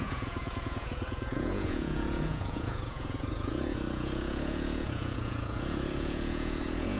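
Husqvarna 350 FC four-stroke single-cylinder dirt bike engine running under load while ridden, the revs picking up about one and a half seconds in and then rising and falling as the throttle is worked.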